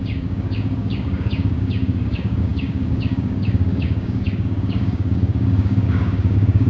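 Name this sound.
vehicle engine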